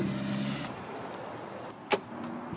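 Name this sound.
car engine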